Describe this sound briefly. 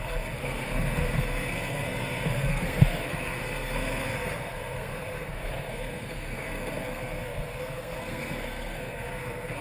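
Dirt bike engine running and revving up and down as it rides a rough trail, heard from a helmet-mounted camera with wind rushing over the microphone.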